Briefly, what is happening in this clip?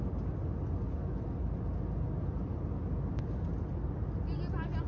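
Steady airliner cabin noise in flight: a constant low rumble of engines and airflow, with scattered light clicks and clinks and faint voices over it.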